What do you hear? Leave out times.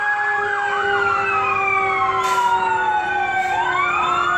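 Sirens from several fire trucks sounding together. Overlapping wails rise and fall with fast yelps among them, over a long tone that slowly drops in pitch.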